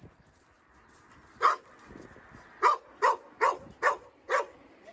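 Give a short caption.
Jindo dogs barking in short, sharp yips while two dogs scuffle. The barks come in quick runs of several, with pauses between.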